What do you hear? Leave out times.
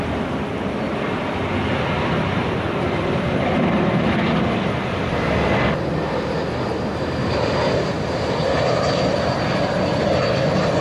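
Airbus A320-family twin-engine airliner on landing approach with its gear down, its jet engines making a steady rushing noise that grows louder as it nears.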